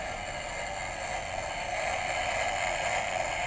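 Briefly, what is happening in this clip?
A homemade 48 V 350 W electric scooter's motor switching on and spinning up to a steady whir.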